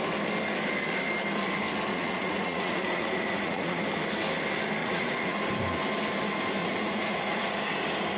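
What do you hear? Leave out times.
Cam grinder's wheel grinding a lobe of an induction-hardened 8660 steel camshaft core under flowing coolant oil, a steady machine noise with a steady whine.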